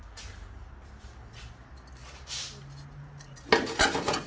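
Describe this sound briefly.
A cut-out piece of rusty sheet steel knocking and scraping against the car's sheet-metal body as it is handled and held in place.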